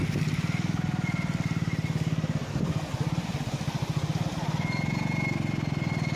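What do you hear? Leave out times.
Engine of a motor vehicle running steadily.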